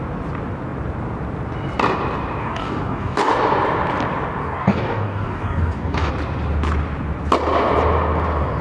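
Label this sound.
tennis racket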